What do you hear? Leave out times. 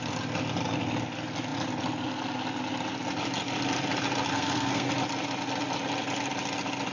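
A drag-race car's engine idling steadily.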